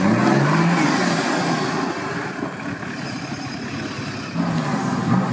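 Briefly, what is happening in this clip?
Off-road 4x4's engine revving up and falling back several times in quick succession, over a steady hiss.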